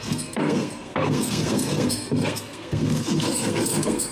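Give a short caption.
A hand-held grinding stone rubbed back and forth over a board, crushing whole dried red chillies and garlic into a chutney paste: continuous rough scraping with a sharp knock now and then.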